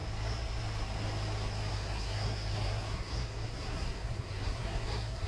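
Canal boat's engine running steadily: a low drone with a faint high whine above it.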